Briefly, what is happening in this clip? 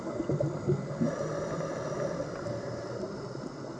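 Scuba diver breathing underwater through a regulator.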